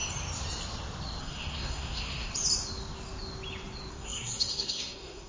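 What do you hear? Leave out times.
Many birds chirping and calling at once, in quick high calls with a few louder bursts, over a low, steady outdoor rumble.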